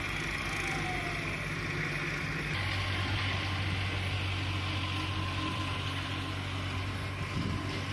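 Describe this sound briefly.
Steady low engine hum.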